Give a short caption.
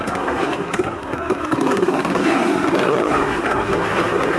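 Dirt bike engine running under load, its revs rising and falling continuously with the throttle, with a few sharp knocks from the bike over rough ground.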